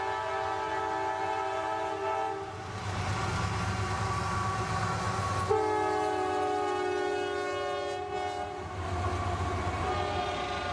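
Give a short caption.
A freight train's cars rumble past.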